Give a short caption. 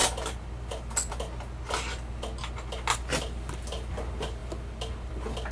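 Scattered small clicks, taps and rustles of hand work on an evaporator fan-motor mount with its screws and hardware, over a steady low hum.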